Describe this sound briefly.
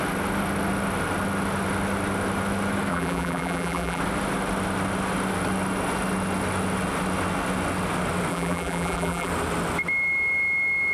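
Cabin noise of a Diamond DA42 twin landing.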